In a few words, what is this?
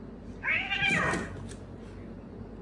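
cat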